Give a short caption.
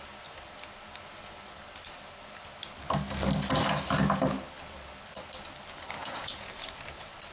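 Small metal parts of a 1930s portable typewriter clicking and clinking against each other as they are handled and fitted together by hand, in irregular clusters of light taps.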